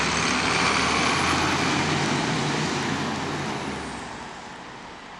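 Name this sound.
bus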